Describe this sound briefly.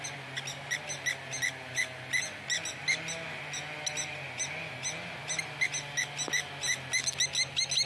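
Kiewiets (lapwings) calling in alarm.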